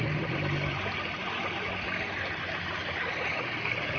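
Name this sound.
ambient noise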